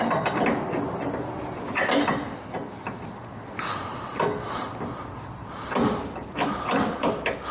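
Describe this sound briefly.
Steel trailer suspension shackle and bolt being handled and fitted by hand onto the equalizer: irregular light metal clicks and clinks, a few with a short metallic ring.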